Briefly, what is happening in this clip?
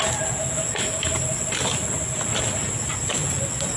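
Hand hoe chopping into soft soil while weeding, a run of irregular short strikes, some sharper than others.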